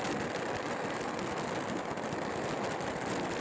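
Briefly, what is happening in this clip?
Fireworks and firecrackers crackling densely and without a break, over the noise of a large stadium crowd.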